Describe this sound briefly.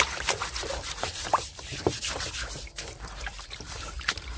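A steel-wool scourer scrubbing the blackened, torched skin of a beef leg in a basin of water, in fast, even rasping strokes. The scrubbing takes the char off down to the yellow skin.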